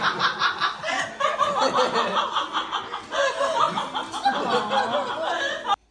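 Several people laughing and chuckling together in quick, pulsing bursts. The laughter stops suddenly near the end.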